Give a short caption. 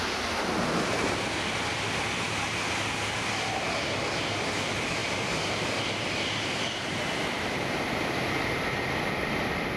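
Shinkansen E4-series and E3-2000-series coupled train passing through the station at speed without stopping.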